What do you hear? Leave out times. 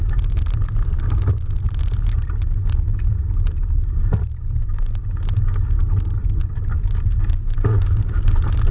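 Wind rumbling and buffeting on the microphone of a masthead camera aboard a CL16 sailing dinghy under way, with a rushing hiss of water and occasional faint clicks.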